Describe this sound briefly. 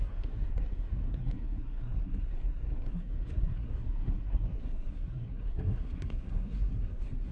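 Toyota 4Runner driving slowly through a shallow, narrow creek crossing: a steady low vehicle rumble with a wash of water noise from the tyres and scattered small knocks.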